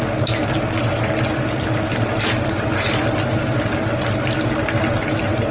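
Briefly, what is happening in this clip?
Seafood-and-coconut-milk stew simmering steadily in a pan on a tabletop cooker, with a steady hum under it. A few sharp clicks and cracks from eating, of crab shell and fork on plate, come and go.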